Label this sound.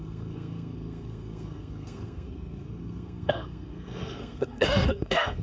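cough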